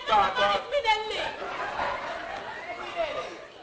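Several people talking over one another, the voices thinning out toward the end.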